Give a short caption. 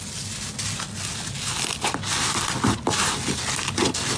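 Hand-worked slime being stretched, pressed and squeezed: a fast, irregular run of crackles and pops that grows louder and denser.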